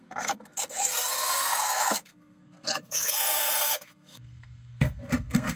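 Ryobi cordless drill driving two wood screws through a 3D-printed plastic mount into a wooden beam, each run lasting about a second. Near the end come several sharp clicks and knocks as a drill is clipped onto the mount.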